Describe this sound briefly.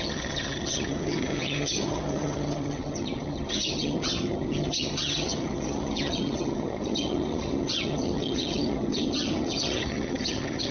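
Small birds chirping: short, high calls repeated many times over a faint, steady low background noise.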